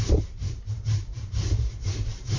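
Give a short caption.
Boiled potatoes being grated on a flat metal hand grater standing in a stainless steel bowl: quick, repeated rasping strokes with a low knock of the grater against the bowl.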